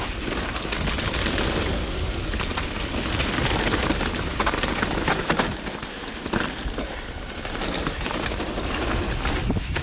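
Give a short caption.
Mountain bike riding down a wet dirt trail: wind buffeting the camera microphone, a steady rumble of tyres on mud and dirt, and the bike rattling and knocking over roots and bumps all the way.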